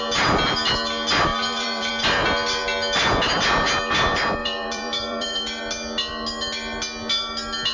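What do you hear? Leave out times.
Orthodox church bells rung by a single ringer: small bells struck in quick rhythmic patterns over medium bells, with the large bell sounded from a foot pedal.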